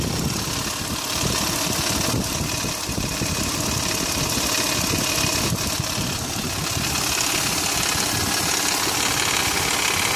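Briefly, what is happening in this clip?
Mitsubishi Montero Sport 3.0 L V6 idling cold with a steady clatter from the timing belt: the timing belt tensioner was left loose, and the owner traced the noise to the shifted tensioner rubbing on the plastic timing cover and the belt slapping for lack of tension.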